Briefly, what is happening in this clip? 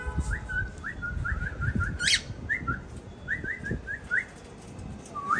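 Caged cockatiels calling.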